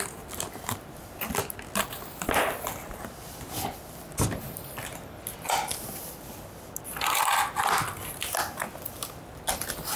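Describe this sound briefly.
Cardboard packing box being opened by hand: flaps pulled back and dragged, with irregular tearing, scraping and rustling and a few sharp knocks.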